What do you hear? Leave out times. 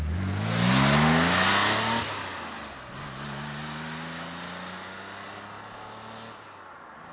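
A 1970 Porsche 911T's air-cooled flat-six engine accelerating through the gears, its pitch climbing and dropping back at each shift.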